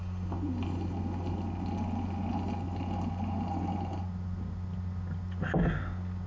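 Someone drinking from a glass, with faint swallowing and liquid sounds for about four seconds. Then a single sharp knock about five and a half seconds in.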